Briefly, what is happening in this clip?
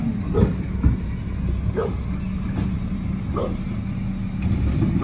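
Garbage truck's diesel engine running with a steady hum.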